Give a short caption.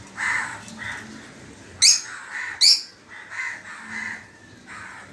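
A flock of rosy-faced lovebirds calling. About a dozen loud, sharp, high chirps come at irregular intervals over softer continuous chattering.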